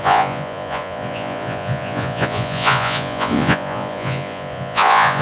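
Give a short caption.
A knife cutting a raw whole chicken on a cutting board: scattered knocks and taps of the blade against the board as the pieces are trimmed.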